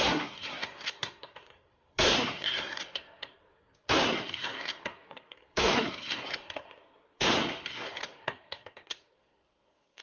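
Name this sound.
rifle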